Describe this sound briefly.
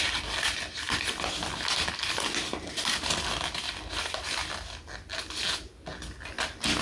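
Paper rustling and crinkling as it is folded and creased by hand into a paper airplane.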